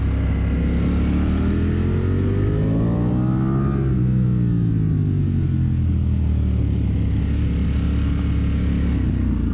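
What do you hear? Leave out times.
Ducati Streetfighter V4's V4 engine, held in first gear, revving up and down over and over as the motorcycle accelerates out of tight corners and eases off into the next ones.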